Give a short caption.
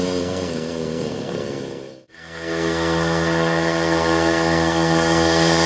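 47 cc two-stroke pocket bike engine running steadily as the bike is ridden, its pitch wavering as it passes.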